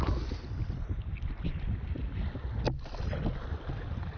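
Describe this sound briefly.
Small waves splashing and washing over shoreline rocks close to the microphone, with heavy wind buffeting the microphone throughout.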